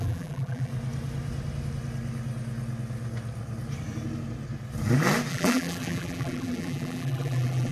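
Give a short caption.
A 1960s Chevrolet Impala's engine idling, blipped a couple of times.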